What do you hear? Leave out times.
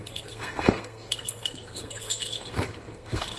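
Two dogs play-wrestling on a sofa: irregular scuffles, rustling against the cushions and soft mouthing and dog noises.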